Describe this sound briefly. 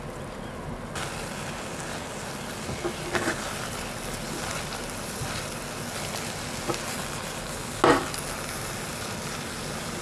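Butter and egg sizzling faintly in a nonstick frying pan as a crab-meat omelette cooks.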